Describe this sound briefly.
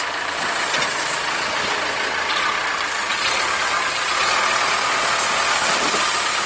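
Case 4T-390 four-cylinder turbo diesel engine of a Case 580 Super K backhoe running as the machine drives around.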